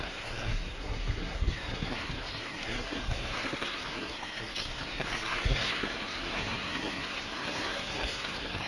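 Water rushing and splashing along the hull of a wooden sailing canoe under sail in choppy water, with gusts of wind buffeting the microphone.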